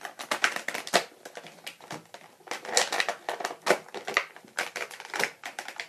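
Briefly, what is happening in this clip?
Action figure being worked out of its plastic packaging tray by hand: a dense, irregular run of clicks, snaps and crinkles of plastic.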